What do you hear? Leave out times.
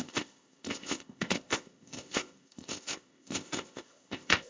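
Kitchen knife slicing a red onion on a cutting board.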